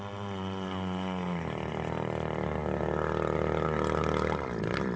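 Small petrol engine of a radio-controlled model yacht running as it cruises by. Its pitch drops about one and a half seconds in, then dips and climbs again near the end as the throttle changes.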